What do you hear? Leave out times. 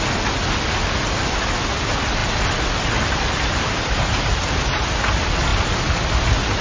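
Heavy rain falling steadily on a motor grader's cab roof and windows, heard from inside the closed cab.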